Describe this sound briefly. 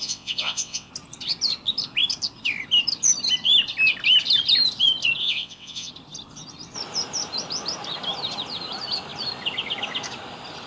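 Songbirds chirping and singing, several overlapping calls and trills.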